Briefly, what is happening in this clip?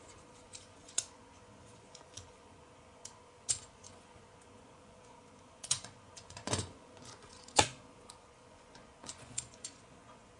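Lego bricks handled and pressed together, giving scattered small plastic clicks and snaps that come in clusters.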